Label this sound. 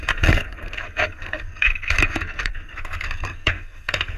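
wolf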